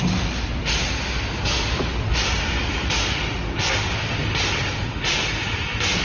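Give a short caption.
Steam locomotive moving slowly.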